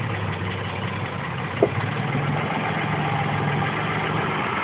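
Isuzu Rodeo SUV's engine running faintly at a low, steady idle as it creeps down a steep dirt slope, with one short knock about two seconds in.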